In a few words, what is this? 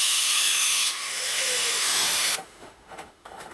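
angle grinder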